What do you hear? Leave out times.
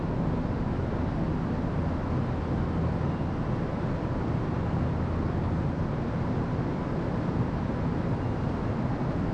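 Steady low hum and rumble of train station ambience, with a faint steady tone above it; the hum swells and eases at times.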